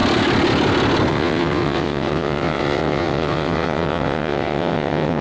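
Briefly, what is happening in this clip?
British Rail Class 25 diesel locomotive, its Sulzer six-cylinder engine working under power with exhaust smoke, approaching and passing with a train of coaches.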